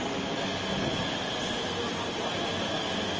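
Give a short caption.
RRTS RapidX electric train pulling into the station and slowing to a stop, with a steady rush of rolling noise.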